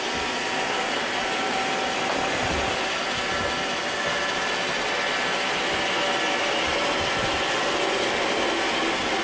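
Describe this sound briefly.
iRobot Roomba robot vacuum running on carpet: a steady whir of its motors with a constant mechanical hum, and a couple of light ticks.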